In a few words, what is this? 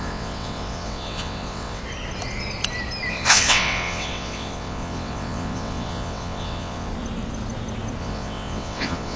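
air rifle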